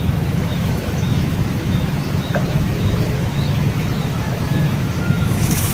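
Outdoor rural ambience: a steady low rumble under faint, evenly repeated high chirps, with a brief hiss near the end.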